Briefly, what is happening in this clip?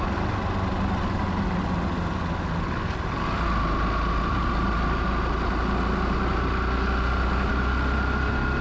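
A vehicle's engine and road noise as it drives along.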